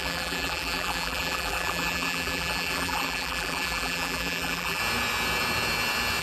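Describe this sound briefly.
Trim router spindle on a benchtop Shark CNC machine running at high speed with a steady high-pitched whine, on a shallow, slow first test cut in wood.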